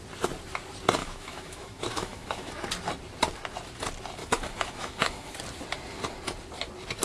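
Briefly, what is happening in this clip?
A Mora Companion knife with a freshly sharpened Scandi edge carving knotty wood: a run of short, irregular crisp cuts and scrapes as shavings peel off.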